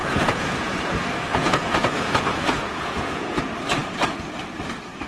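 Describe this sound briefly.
Railway passenger coaches rolling past on a curve: wheels clicking over rail joints with a steady wheel squeal, the rumble fading steadily as the train draws away.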